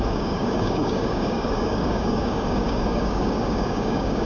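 Car driving along a flooded street, heard from inside the cabin: steady engine and tyre noise with water swishing under the wheels.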